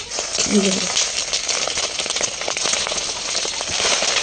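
A spiced fish-roe mixture with onion and green chilli sizzling and spattering in hot oil in a frying pan, a steady hiss with many sharp crackles.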